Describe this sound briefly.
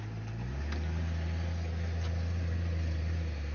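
An engine running steadily.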